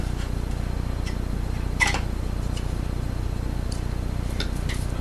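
A few light, scattered taps and clicks of small objects being handled, the loudest about two seconds in, over a steady low hum.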